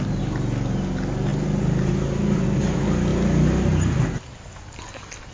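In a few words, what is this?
motor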